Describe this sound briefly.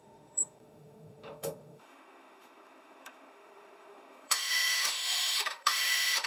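Metal lathe running with a steady hum.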